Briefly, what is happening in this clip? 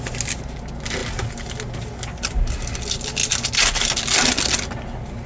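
Hands handling a foil trading-card pack and sliding football cards over one another: scattered short crinkling and scraping bursts.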